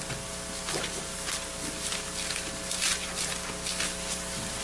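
Room tone with a steady electrical hum and scattered faint rustles and clicks.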